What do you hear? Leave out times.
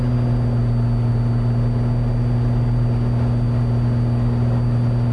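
Cessna 182's six-cylinder piston engine and propeller going to full power for the takeoff run.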